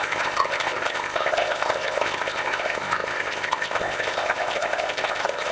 I placed 2 Beyer lavaliers almost in the water of this tiny stream in a peaceful woodland. I cheated a little by placing a Foxes Glacier Mint by the mics to attract the bees. Recorded on a Mix Pre 3.
England, United Kingdom, 4 July 2019